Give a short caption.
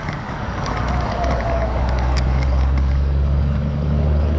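Wind rumbling across the microphone of a camera on a moving road bike.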